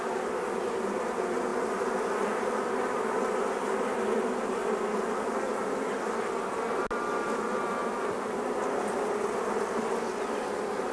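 A colony of honeybees humming steadily over the open frames of a hive. There is a brief click near the end.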